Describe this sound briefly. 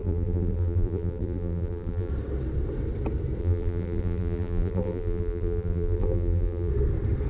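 Steady low rumble of wind buffeting the camera's microphone and road noise from a moving bicycle on asphalt, with a few faint clicks.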